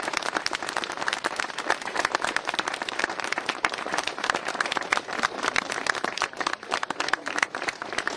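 Crowd of spectators applauding: many hands clapping in a dense, steady round of applause.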